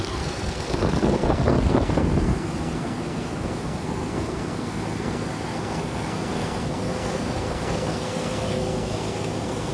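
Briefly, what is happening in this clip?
A motorboat's engine running steadily at towing speed while pulling a water skier, over the rush of the boat's wake.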